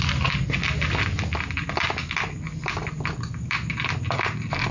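Two cats eating from plastic bowls, crunching dry food in irregular sharp clicks that thin out toward the end, over a low steady hum.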